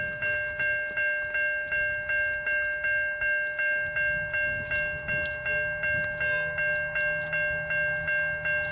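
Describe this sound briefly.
A Safetran Type 3 E-bell at a railway level crossing rings with steady, evenly spaced strikes.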